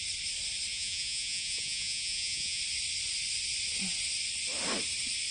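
Dense chorus of cicadas: a loud, steady, high-pitched hiss with no breaks, loud enough to drown out speech.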